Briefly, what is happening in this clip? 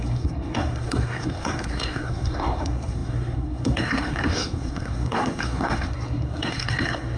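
A fork stirring and mixing potato salad in a glass mixing bowl, with irregular clinks and scrapes of the metal against the glass.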